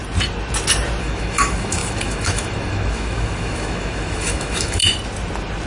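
Metal kitchen tongs turning sauce-coated chicken wings in a glass baking dish: a few scattered clicks and clinks, the sharpest about five seconds in.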